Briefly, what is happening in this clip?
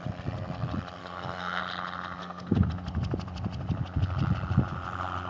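A low-flying helicopter fitted with spray booms, heard as a steady engine-and-rotor hum whose higher drone swells and fades as it moves.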